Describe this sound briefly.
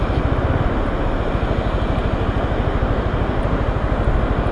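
Strong wind rushing over the microphone: a steady noise with a heavy, fluttering low rumble.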